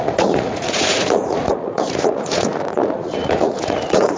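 Fireworks going off: an irregular rapid series of sharp bangs and pops, several a second, over a steady background rumble.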